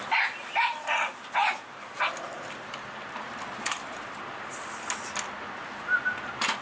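American Bully puppy giving about six short yips in the first two seconds, followed later by a couple of sharp clicks.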